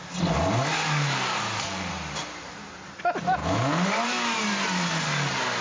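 BMW E36's swapped-in M44 inline-four engine free-revved twice while standing: the pitch climbs quickly and falls back, then climbs again and falls back more slowly. The second rev reaches about 8,000 rpm, the engine's rev limit.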